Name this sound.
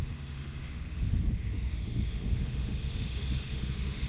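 tractor engine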